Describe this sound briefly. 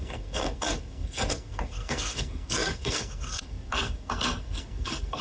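Hobby knife blade spreading and scraping plastic putty into the seams of a 3D-printed plastic body panel: a string of faint, short, irregular scrapes.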